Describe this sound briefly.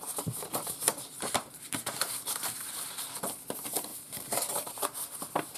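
Printed paper envelopes rustling and crinkling in the hands as they are picked up, their flaps opened and unfolded.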